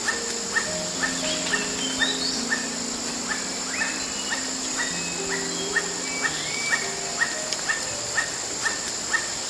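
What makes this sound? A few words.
toucanet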